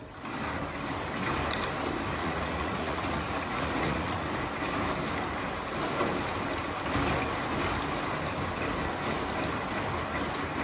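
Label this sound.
washing machine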